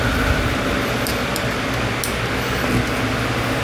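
A small screwdriver turning the tiny end-cap screws of a USB SDR dongle: a few faint, sharp clicks, one a little louder about two seconds in, over quiet room noise.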